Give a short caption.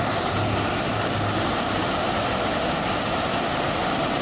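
Steady rushing water from a water park's falls and flowing channels, with a low hum that comes and goes underneath.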